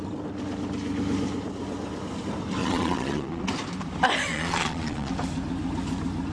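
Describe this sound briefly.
A 1988 Chevrolet pickup's engine running steadily as the truck is driven.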